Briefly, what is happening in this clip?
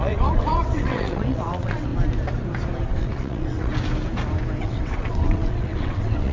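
Indistinct chatter of nearby spectators, several voices talking at once at a ballpark, over a steady low hum.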